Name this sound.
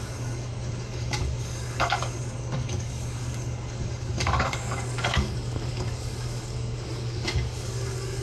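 lab handling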